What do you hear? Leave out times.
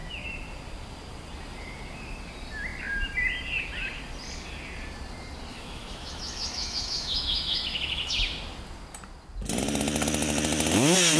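Birds chirping over quiet outdoor ambience.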